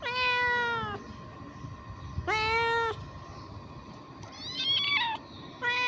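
Ginger kittens meowing: four drawn-out meows a second or so apart, the third higher and wavering, the last beginning near the end. These are hungry kittens begging for food.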